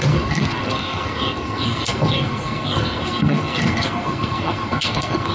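Small birds chirping in short, repeated calls, with a few sharp clinks of a metal fork and spoon against a ceramic plate.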